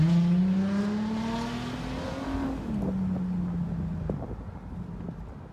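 2010 Ford Mustang's 4.0-litre V6 through a muffler-deleted exhaust with added pipes, heard from inside the cabin under hard acceleration. The engine note climbs steadily, drops in a step about two and a half seconds in as the automatic shifts up, then holds and fades.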